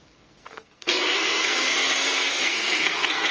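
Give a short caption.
Ninja blender grinding dry ladyfingers into crumbs in two runs.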